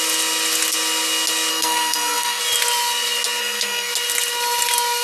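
24-gram tungsten steel-tip darts thrown into a bristle dartboard: about a dozen short, sharp thocks at irregular intervals, some in quick pairs, over a steady hum.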